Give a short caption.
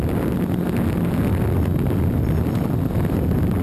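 DJI Phantom 2 quadcopter's four electric motors and propellers buzzing loudly and steadily, heard from the onboard camera, with wind rushing over the microphone.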